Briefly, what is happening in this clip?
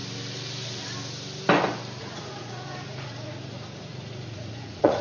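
Butter sizzling in a hot cooking pot, a steady hiss.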